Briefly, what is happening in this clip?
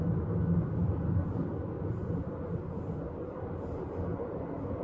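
Izukyu 8000 series electric train running, heard from inside the car: a steady rumble of wheels on rail with motor and gear hum.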